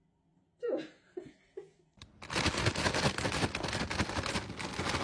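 A foil Walkers crisp packet being crinkled and rustled right at the microphone: a dense, loud crackle that starts about two seconds in. It is preceded by a few short vocal sounds.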